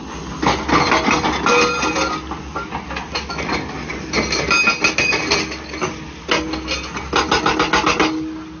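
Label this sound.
hydraulic breaker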